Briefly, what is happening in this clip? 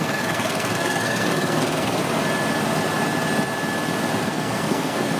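Helicopter engine and rotor noise heard from inside the cabin in flight, loud and steady, with a steady high-pitched whine running through most of it.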